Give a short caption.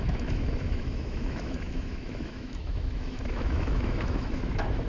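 Wind buffeting the action camera's microphone as a mountain bike rolls fast down dirt singletrack, with tyre rumble and small rattles from the bike over the rough ground.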